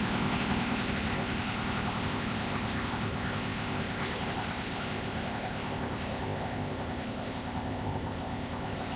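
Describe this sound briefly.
A small motorboat's engine running at a steady speed, a constant low drone, over a hiss of water and wind.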